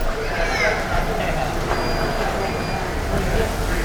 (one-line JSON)
{"title": "Stalida, main promenade - welding, soccer and scooters", "date": "2012-09-30 13:06:00", "description": "loud cicada in a tree, a man welding the the railing of his balcony, soccer game on TV in a nearby bar, tourists cursing bikes along the promenade", "latitude": "35.29", "longitude": "25.43", "altitude": "5", "timezone": "Europe/Athens"}